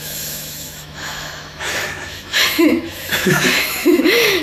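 A man and a woman laughing in short, breathy bursts, starting a little over two seconds in.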